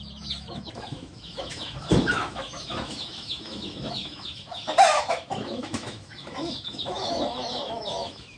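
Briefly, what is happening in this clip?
A brood of chicks peeping constantly in rapid, high chirps.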